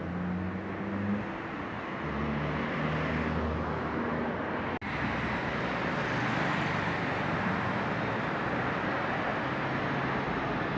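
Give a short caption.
Motor vehicle engines and street traffic running steadily.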